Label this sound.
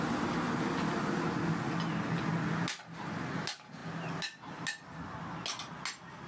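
hammer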